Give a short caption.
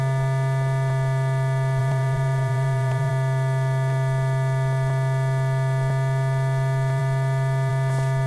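Steady low electrical hum with a row of fainter higher tones over it, unchanging, the mains hum carried on an old film soundtrack.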